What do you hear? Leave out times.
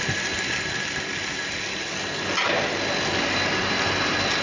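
Corn puff ring production line machinery running steadily: a continuous mechanical hum with a constant high whine.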